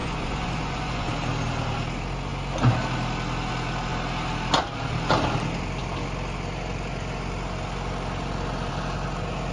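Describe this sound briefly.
Zetor Forterra 140 HSX tractor's diesel engine running steadily, driving the hydraulic crane of a forestry trailer. A few sharp knocks come as the crane handles and loads logs.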